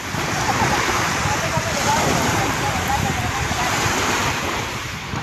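Small waves washing onto a pebbly shore, with wind rushing over the microphone; faint voices carry from farther out on the water.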